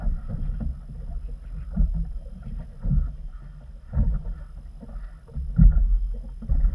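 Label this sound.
wind and water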